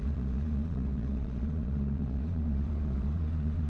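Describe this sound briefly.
Honda CB500X parallel-twin motorcycle engine running at low speed while riding, a steady low rumble mixed with wind noise.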